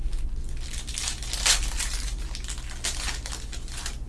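2021 Panini Chronicles Baseball pack wrappers being torn open and crinkled by hand: a run of crackly rustles, loudest a little under two seconds in and again around three seconds.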